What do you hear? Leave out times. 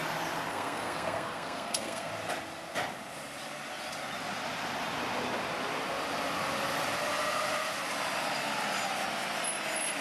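Volvo side-loading garbage truck running, its hydraulic arm lifting and tipping wheelie bins.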